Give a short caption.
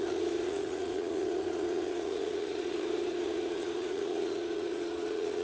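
Heng Long 1/16 RC Panzer IV F2 tank driving through sand: the imitation engine sound from its onboard sound unit drones steadily, over the whir of its drive motors and gearbox.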